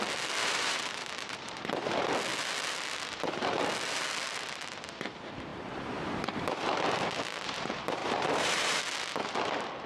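Fireworks display: aerial shells bursting with many sharp bangs at irregular intervals, with a rushing hiss swelling between them.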